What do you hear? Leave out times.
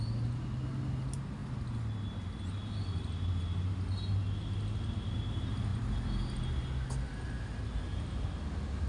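Low motor-vehicle engine rumble over steady outdoor background noise, the engine note slowly rising and falling.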